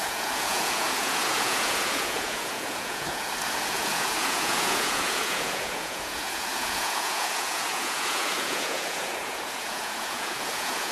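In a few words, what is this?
waves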